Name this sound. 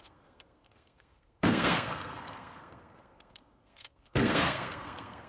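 shotgun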